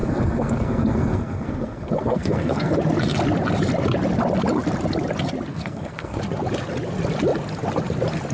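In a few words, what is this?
stream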